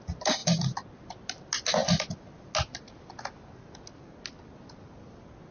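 Irregular sharp clicks and taps in short quick clusters, thinning out and stopping about four seconds in.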